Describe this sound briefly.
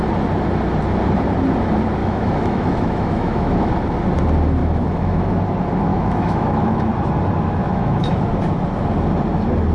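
Hino PA-KR234J1 diesel city bus heard from inside the cabin while running on the road, its engine note rising and falling as it pulls and changes speed, with a few faint clicks.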